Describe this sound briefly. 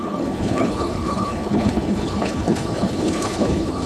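2 ft gauge narrow-gauge train running, heard from aboard: a steady rumble of the wheels on the rails with scattered clicks over the rail joints.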